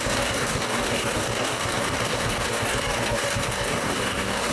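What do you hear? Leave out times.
1949 John Deere BW's two-cylinder engine running steadily with an even popping beat while working the front loader.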